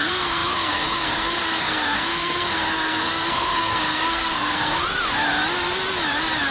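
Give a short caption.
FPV drone's brushless motors and propellers running at full tilt, a loud whine whose pitch wavers up and down with the throttle.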